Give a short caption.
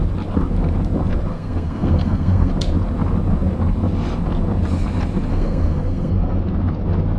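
A steady low rumble with faint, scattered short clicks over it.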